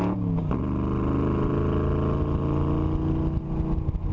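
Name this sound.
car engine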